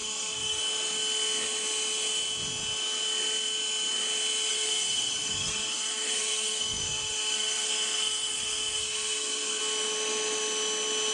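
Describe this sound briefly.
A cordless NOVETE handheld wet & dry vacuum cleaner runs with a steady high whine while sucking liquid off a plate, with a few short low sounds along the way.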